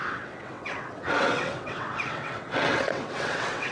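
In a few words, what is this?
breathing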